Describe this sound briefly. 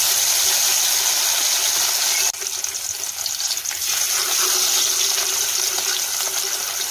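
Sardines frying in hot oil in a steel kadai.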